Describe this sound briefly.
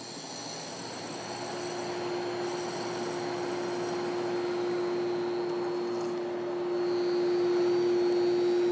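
Vintage Whirlpool 6,000 BTU window air conditioner switched on low with a click.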